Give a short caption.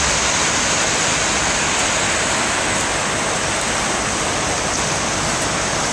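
Steady hiss of water rushing through a river weir, an even noise with no change.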